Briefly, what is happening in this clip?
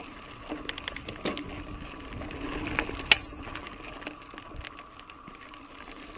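Trek Fuel EX 7 full-suspension mountain bike riding over gravel and a dirt singletrack.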